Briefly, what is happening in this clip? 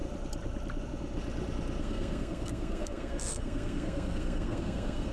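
Boat engine running steadily at trolling speed, with a fast even pulse.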